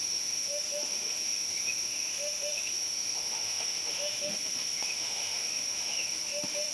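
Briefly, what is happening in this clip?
Wild insects and birds.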